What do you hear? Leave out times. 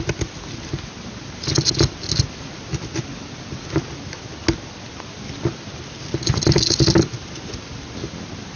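Hamster gnawing at the wooden sticks of a chew toy, trying to get at a peanut inside: about five short bursts of rapid scraping clicks with pauses between, and scattered single clicks in the gaps.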